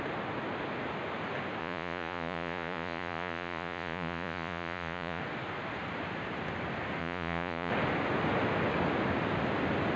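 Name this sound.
surf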